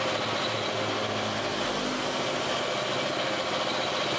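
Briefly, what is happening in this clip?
Piston air compressor running steadily, feeding a paint spray gun.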